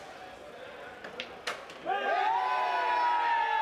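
A sinuca shot: a sharp click as the cue tip strikes the cue ball, then a couple of knocks of balls meeting about a second and a half later. About two seconds in, a man in the crowd lets out a long held shout of cheering, the loudest sound here.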